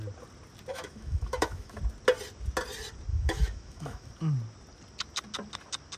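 Irregular knocks, thuds and clatter, then a quick run of sharp clicks in the last second and a half.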